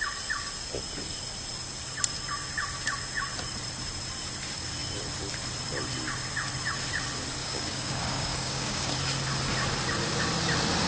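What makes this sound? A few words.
bird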